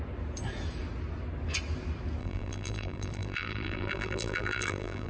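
Scattered light metallic clinks and ticks of steel bolts being handled and fitted into the side of a harvester cracker plate, some with a short high ring, the sharpest about three and a half seconds in and a quick cluster near the end, over a low steady hum.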